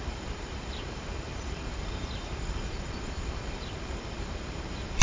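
A single 9mm pistol shot from a Glock 27 fitted with a Lone Wolf 9mm conversion barrel, sharp and loud, near the end, with a brief echo trailing off. Before it, quiet open-air ambience with a few faint bird chirps.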